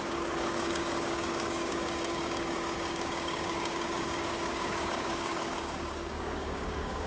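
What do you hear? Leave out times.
Volvo A40E articulated dump truck's diesel engine idling steadily, heard close up in the open engine bay, with a constant hum held over the engine note.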